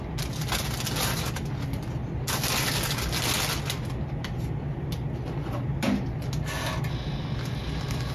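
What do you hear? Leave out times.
Intermittent rustling of something being handled, over a steady low hum.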